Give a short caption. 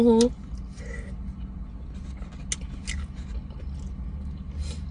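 Close mouth sounds of eating fried chicken: chewing, crunching and small wet clicks over a low steady rumble.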